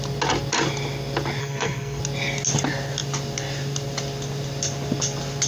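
Plastic Lego bricks clicking and clacking as they are handled and pressed together: a few sharp clicks in the first three seconds, then lighter scattered clicks, over a low steady hum.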